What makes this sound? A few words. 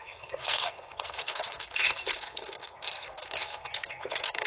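cement scraping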